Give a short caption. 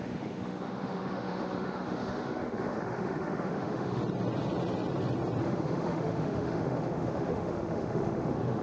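Military transport helicopter flying overhead.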